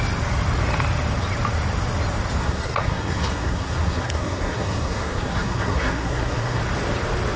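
Haflinger horses grazing: scattered soft clicks of grass being bitten and hooves shifting on turf over a steady low rumble, with a few faint bird chirps and one sharper click about two and a half seconds in.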